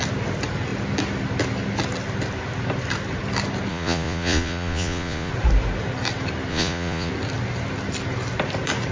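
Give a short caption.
A person chewing and crunching crisp fried jelawat fish, close to the microphone.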